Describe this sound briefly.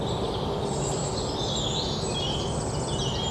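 Small birds chirping and trilling continuously and faintly, many short high calls overlapping.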